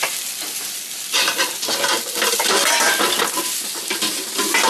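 Metal cookware clattering and knocking as a cooking pot is fetched, in two spells of rapid clanks, over a faint sizzle of onions frying in a pan.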